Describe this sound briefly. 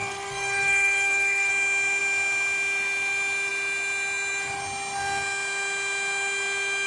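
CNC router spindle at 24,000 rpm running a 6 mm two-flute end mill through beech wood: a steady high whine with the rough noise of the cut.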